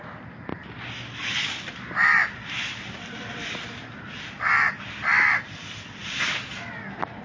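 Crows cawing: three loud, short, harsh caws, one about two seconds in and two close together about four and a half seconds in, with fainter caws between them.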